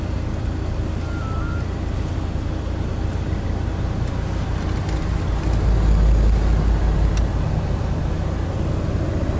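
Car engine and road rumble heard from inside the moving car's cabin. The low rumble swells louder for a second or two a little past the middle.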